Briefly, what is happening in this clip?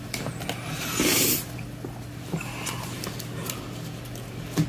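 Game cards being handled on a table: faint scattered taps and slides.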